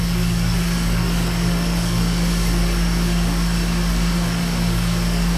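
Steady low electrical hum with a faint even hiss.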